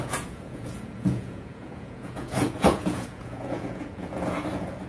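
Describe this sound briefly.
A cardboard shipping box being handled and its packing tape cut open with scissors: scattered knocks and clicks.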